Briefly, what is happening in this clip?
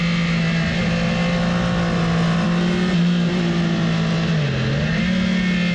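Triumph Daytona 675 race bike's inline three-cylinder engine at full racing pace, revving up through the gears with sharp pitch drops at each upshift and easing off for corners.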